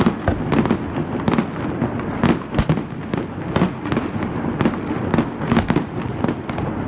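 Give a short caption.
Many fireworks going off at once: a dense, unbroken run of overlapping bangs and crackles.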